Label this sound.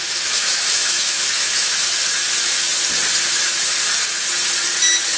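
frying food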